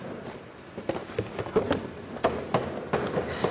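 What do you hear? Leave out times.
Packing-line machinery running with a steady rumble.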